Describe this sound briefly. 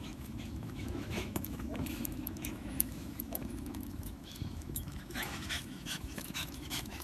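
Dogs walking on leads over a tarmac road: irregular ticks of claws and footsteps, with a dog panting, over a steady low rumble.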